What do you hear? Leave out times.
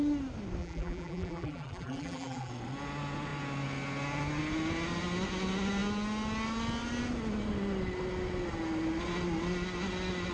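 A Sirio TT85 100cc two-stroke kart engine at race speed, its pitch climbing steadily as the kart accelerates.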